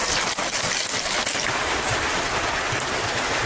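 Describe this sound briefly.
Steady rain falling, with scattered drops.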